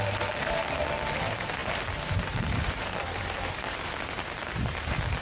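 Steady rain falling, with many sharp drop ticks, likely on the umbrellas. A few dull low thumps come in the second half.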